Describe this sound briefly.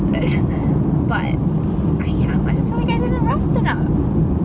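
Steady low road and engine rumble inside the cabin of a moving Mercedes-Benz car, with a woman's voice speaking now and then over it.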